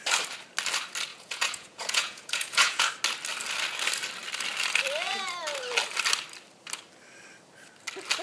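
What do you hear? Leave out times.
A toddler's plastic toy roller skates clattering and scraping over pavement in irregular clicks as she is walked along, mixed with shuffling footsteps.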